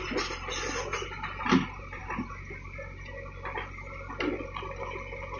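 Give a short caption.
JCB 3DX backhoe loader's diesel engine running steadily while its rear bucket scrapes and clatters through broken asphalt and stones.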